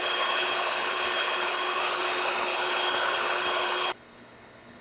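Electric air pump running steadily with a constant whine, blowing air into an inflatable donut pool float; it stops abruptly about four seconds in.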